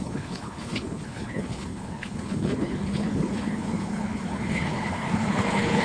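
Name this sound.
birds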